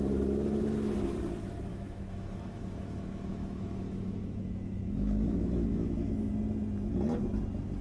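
Sports car engines idling steadily, blipped up in short revs several times, once near the start and three times in the second half.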